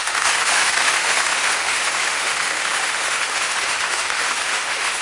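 Studio audience applauding, breaking out sharply just after the start and then holding steady.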